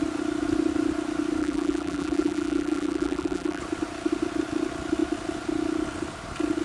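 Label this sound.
drone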